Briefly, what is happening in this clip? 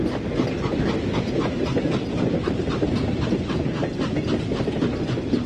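Norfolk and Western Class J 4-8-4 steam locomotive 611 working up a gentle grade: a quick, even beat of exhaust chuffs over a low rumble.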